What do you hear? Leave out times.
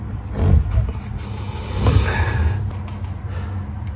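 Plastic drain pipe, fittings and a corrugated flexible drain hose being handled, giving a few light clicks and knocks and a stretch of rubbing, over a steady low hum.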